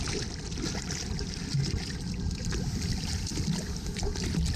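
Water sloshing and lapping around the hull of a small fishing boat, with steady wind noise and scattered light clicks.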